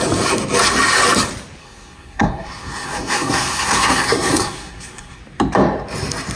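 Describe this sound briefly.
Side rebate plane cutting along the side wall of a groove in timber, shaving wood away to widen the groove.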